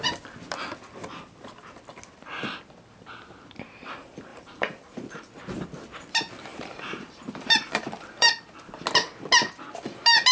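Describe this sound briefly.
A husky chewing a squeaky dog toy, the toy giving short high squeaks: a few scattered ones.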